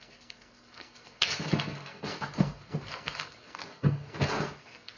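Plastic zip-top bag of taco seasoning being opened and handled, crinkling in a run of short, irregular bursts that start suddenly about a second in.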